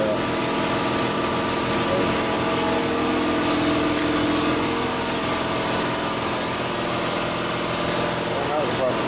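Water and degreaser in a homemade hot tank churning and bubbling hard as compressed air is driven through it, with a small motor running steadily and a hum of several tones.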